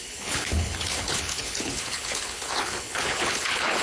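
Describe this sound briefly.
Hot melt glue handgun spraying a swirl pattern.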